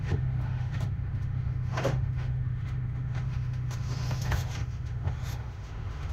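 Split red oak firewood being laid down on a slatted wooden floor: four or five scattered, dull wood-on-wood knocks as pieces are set in place.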